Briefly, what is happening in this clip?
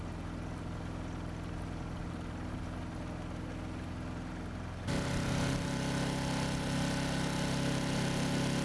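Small outboard motor running steadily at cruising speed, driving a canoe.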